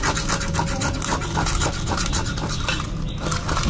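Peeled ripe mango rubbed up and down a flat stainless steel hand grater, a quick run of scraping strokes at about four or five a second.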